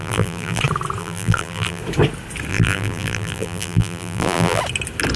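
Underwater sound heard through a camera's waterproof housing: scattered clicks and crackles with a few dull knocks, and a short rushing hiss about four seconds in.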